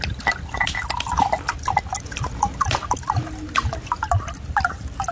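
Soju poured from a bottle into a small glass: quiet glugs and drips with scattered light clicks of glass and tableware.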